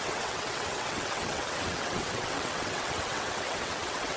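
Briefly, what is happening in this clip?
Steady, unbroken rush of water from the falls and streams around Chōon Falls.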